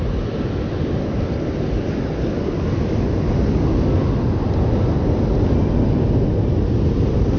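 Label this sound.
ocean surf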